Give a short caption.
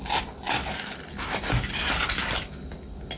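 Packing tape being slit with a small finger cutter and torn off a cardboard box, with the box's flaps and card handled.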